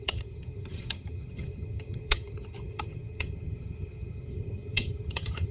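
Scattered light clicks and taps from handling a plastic CompactFlash-to-IDE adapter enclosure holding a CompactFlash card, over a steady low hum.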